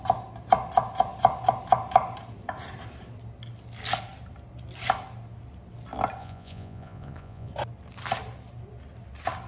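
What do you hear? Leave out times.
Chef's knife cutting a carrot into thin strips on a wooden cutting board.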